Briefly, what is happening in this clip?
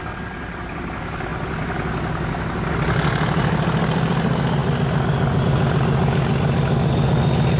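Diesel locomotives hauling a train of tank wagons pass close by: a deep engine note with a high turbocharger whistle swells as the first locomotive goes by, with the wagons rumbling over the rails.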